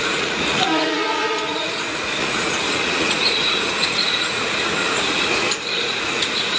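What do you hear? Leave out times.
Metro-North electric commuter train passing at close range: steady rush and rumble of wheels on rail with a steady high whine.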